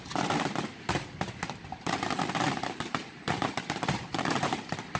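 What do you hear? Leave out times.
Aerial fireworks shells bursting in a rapid, continuous barrage.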